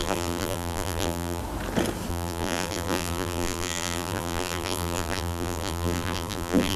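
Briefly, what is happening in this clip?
Close-up biting and chewing of a slice of homemade pizza, with many short, irregular crunches and mouth clicks.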